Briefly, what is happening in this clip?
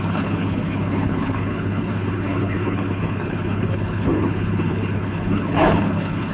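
Peristaltic dosing pumps in an industrial dishwasher running: a steady electric hum. A few short clicks and knocks come through it.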